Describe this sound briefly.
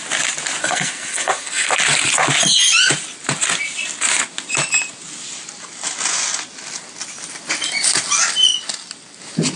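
Newspaper and paper towel crinkling and rustling under African grey parrot chicks as they shuffle about on it, in irregular clusters of crackles and light taps.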